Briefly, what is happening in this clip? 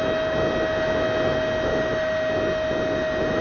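The 50mm electric ducted fan of a small RC jet runs with a steady high whine over a rush of wind.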